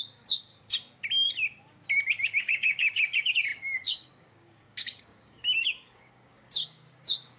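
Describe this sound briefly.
Oriental magpie-robin singing loudly: sharp, high separate notes mixed with dense trilled phrases.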